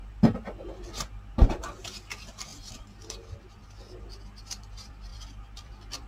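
Paper cutouts being handled and slid by hand on an art journal page: soft rustling with scattered light taps, the loudest a little over a second in.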